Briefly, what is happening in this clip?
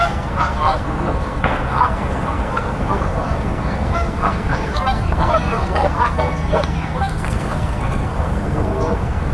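A flock of Canada geese honking: many short calls overlapping throughout.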